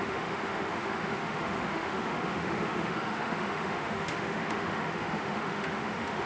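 Steady, even hiss of room background noise, with a few faint light clicks about halfway through as a felt-tip marker is handled and capped.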